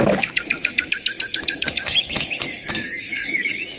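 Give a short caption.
Birds chirping behind water splashing as a small cast-iron bench vise is washed by hand in soapy water.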